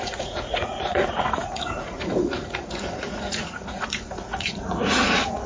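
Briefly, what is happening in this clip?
Close-miked chewing and wet mouth sounds of a person eating rice and fish curry by hand, with irregular soft smacks and clicks, along with fingers gathering rice on a metal plate.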